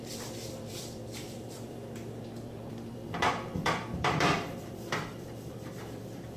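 Knocks and clatters of a pull-out kitchen cabinet drawer and the steel container inside it as small children handle them, a quick cluster of sharp knocks about halfway through and one more knock soon after, with faint clicks before.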